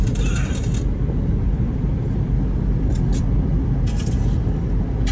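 Car driving along a road, heard from inside the cabin: a steady low rumble of engine and tyres. A hiss on top fades out about a second in and comes back near the end.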